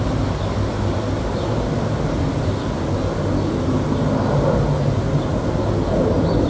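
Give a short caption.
Steady low outdoor rumble, like distant traffic or aircraft.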